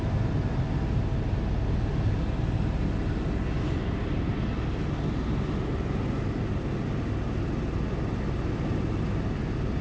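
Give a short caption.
Helicopter in cruise flight heard from inside the cabin: a loud, steady drone of rotor and engine with rushing air noise.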